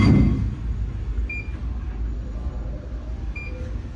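A short loud thump at the start, then a faint steady hum with two brief high beeps about two seconds apart from a Fluke insulation resistance tester running a 1 kV insulation test.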